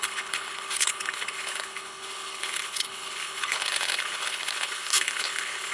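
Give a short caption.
Handling noise from reassembling an opened stereo amplifier: scattered clicks, taps and rattles of cables, parts and a screwdriver against the metal chassis.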